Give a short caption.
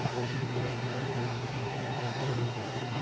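Metra diesel commuter train arriving at a station stop.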